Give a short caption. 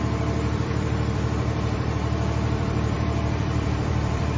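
Steady drone of the portable car-shell baler's hydraulic power unit running as its grab arm swings a wrecked car into the compression chamber.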